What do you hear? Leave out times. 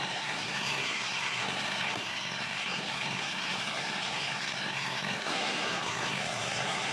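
A small motor runs steadily with an even mechanical hum.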